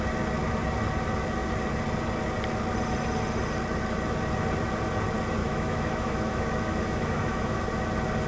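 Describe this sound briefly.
Volvo B12BLE city bus's diesel engine idling steadily, heard from inside the passenger cabin.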